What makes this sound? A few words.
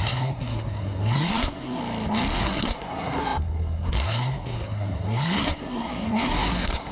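car exhaust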